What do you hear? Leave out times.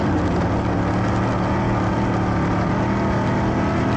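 A 410 sprint car's engine running flat out on a dirt track. Its pitch climbs and holds high along each straight.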